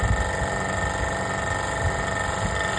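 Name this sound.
fan heater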